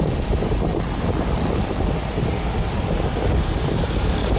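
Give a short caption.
Wind buffeting the microphone on a moving vehicle, a rough low rumble of rushing air mixed with road and traffic noise.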